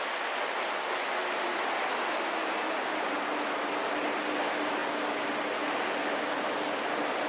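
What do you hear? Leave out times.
Steady rush of water and wind from a moving boat, with a faint steady engine hum underneath.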